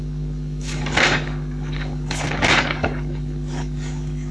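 Paper rustling as the glossy pages of a football sticker album are turned and a sticker sheet is handled, with two louder rustles about a second and nearly two and a half seconds in, over a steady low hum.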